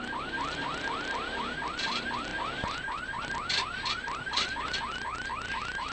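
Warning siren of a rally course car, a fast yelp rising in pitch about five times a second, heard from inside the car over a faint engine rumble, with a few brief crackles.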